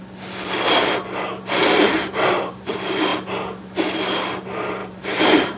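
A person blowing short breaths of air onto wet acrylic pour paint, about five separate puffs each lasting a second or less. The breath pushes the paint's edge out into wispy, billowy lacing.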